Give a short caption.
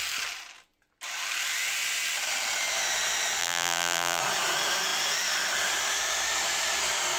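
Hychika 18 V cordless one-handed chainsaw, with a brushless motor, cutting through a softwood beam: a loud, steady motor whine with the chain tearing through the wood.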